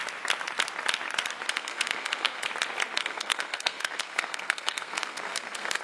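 Audience applause: many hands clapping in a dense, steady spatter.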